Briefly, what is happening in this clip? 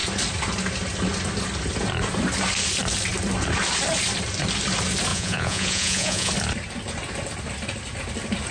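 Sows grunting in their pen.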